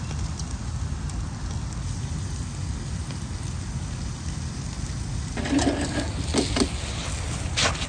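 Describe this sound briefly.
Chicken and vegetable kebabs sizzling on metal skewers over a charcoal grill, with a low steady rumble.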